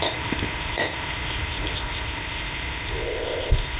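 Two sharp metallic clinks about three-quarters of a second apart, from a small aluminium medwakh smoking pipe being handled and set down, followed by a soft low thump near the end.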